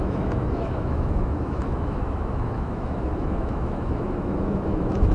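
Outdoor street noise: a steady low rumble of city traffic that swells near the end.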